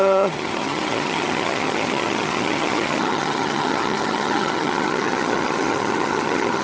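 Water rushing steadily over a low stepped rock dam spillway. A brief voice sounds right at the start.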